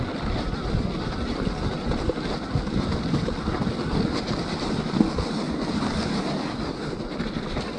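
Wind buffeting the action camera's microphone while riding an e-mountain bike over a snowy trail, mixed with tyres rolling through snow and small knocks of the bike over bumps; one sharper knock comes about four and a half seconds in.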